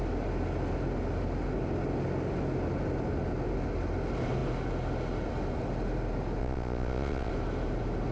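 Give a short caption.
Old Cessna's single piston engine and propeller droning steadily in level cruise, with a constant rush of wind noise over the cowl-mounted camera.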